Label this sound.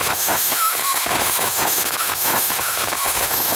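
wolf howl; angle grinder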